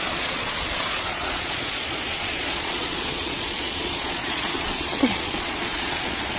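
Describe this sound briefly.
Steady rushing hiss of a waterfall the trail is approaching.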